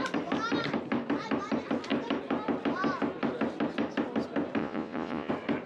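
A rapid, even knocking, about six knocks a second, with voices faintly behind it.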